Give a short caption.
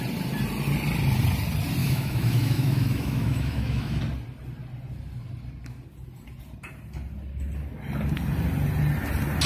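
Motor vehicle engine running.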